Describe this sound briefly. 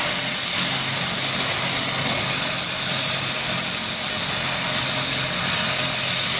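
Kazan Ansat helicopter's twin turboshaft engines and main rotor running on the ground before takeoff: a steady turbine whine and rush.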